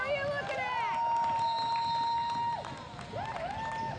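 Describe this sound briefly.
Gym game sounds: a basketball bouncing, sneakers squeaking in short chirps on the hardwood floor, and shouts from players and onlookers.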